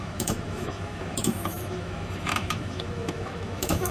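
A handful of faint, scattered clicks of a computer mouse, spaced unevenly over a few seconds.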